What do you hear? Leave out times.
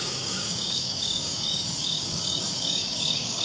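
Evening chorus of crickets and other insects: a steady high-pitched drone with a regular pulsing chirp running through it.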